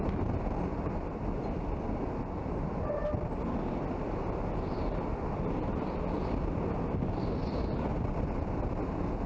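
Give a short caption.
Hurricane-force wind blowing hard: a loud, steady, gusting rush with wind buffeting the microphone.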